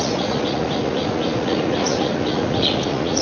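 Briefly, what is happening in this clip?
Small birds chirping over and over in short high calls, some run together into quick rattling trills, over a steady low hum.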